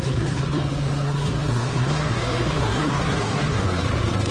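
Small motorbike engine running at low speed, a steady hum that drops to a lower note about four seconds in as the throttle eases.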